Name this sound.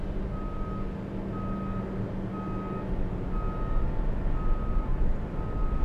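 reversing alarm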